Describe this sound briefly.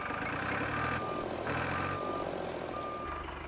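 Heavy diesel vehicle engine running, its level swelling and dipping.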